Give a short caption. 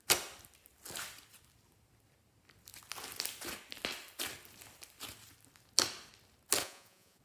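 Hands squishing and stretching a large mass of thick slime.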